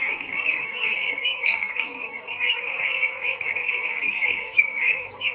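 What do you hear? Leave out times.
A large flock of young goslings peeping continuously, many high calls overlapping into a steady chorus.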